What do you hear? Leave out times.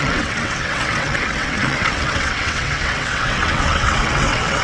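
Steady rushing noise of a loaded bicycle and trailer rolling along a road, tyre and wind noise.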